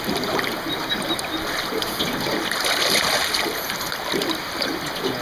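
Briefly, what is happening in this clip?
Steady rush of river water around a boat.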